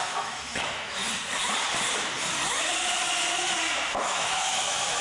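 Electric motors of radio-controlled monster trucks whining over a steady background noise, with a sharp knock about half a second in and another about three and a half seconds in.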